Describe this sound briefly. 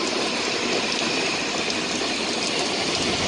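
Steady rain falling, an even hiss with scattered light taps of drops landing close by.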